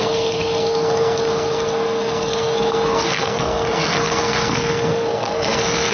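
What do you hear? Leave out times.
Vacuum cleaner running with a steady motor whine as its hose nozzle sucks up a pile of dry crunchy debris, with the bits crackling and clicking as they rattle up the hose. The whine wavers a couple of times as the nozzle digs into the pile.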